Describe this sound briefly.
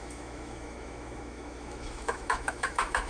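A wire whisk beating an egg into thick chocolate brownie batter in a stainless steel bowl.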